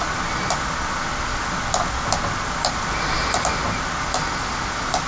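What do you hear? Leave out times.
Computer mouse clicking: faint, sharp single clicks at irregular intervals, some in quick pairs, over a low room hum.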